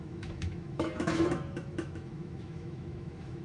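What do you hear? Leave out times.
Spatula stirring mushrooms and chicken in a frying pan on a gas stove.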